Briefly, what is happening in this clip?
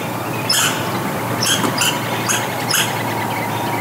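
About seven short, sharp, high-pitched bird calls at irregular intervals, over a faint steady hum.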